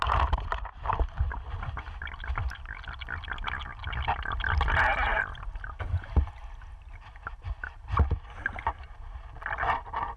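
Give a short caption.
Muffled underwater sound of a river, recorded through a camera housing: a steady low rumble.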